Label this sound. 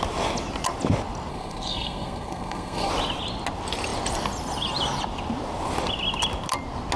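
water splash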